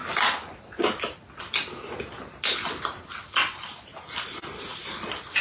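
Close-up eating sounds of people chewing and licking their fingers: short, irregular lip smacks about once a second.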